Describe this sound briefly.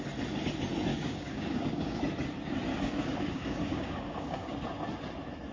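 A goods train of covered box wagons running past, its wheels clattering steadily over the rails.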